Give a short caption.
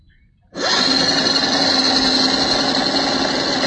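Small electric motor and gearbox of an MN86K RC crawler whining, the pitch rising and falling with the throttle as it pushes through mud.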